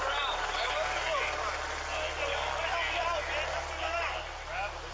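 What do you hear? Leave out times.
Several voices talking and calling out, with a steady low hum beneath, recorded on a police body camera.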